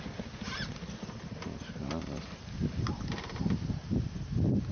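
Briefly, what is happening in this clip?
Hoofbeats of two racehorses cantering on a soft all-weather gallop.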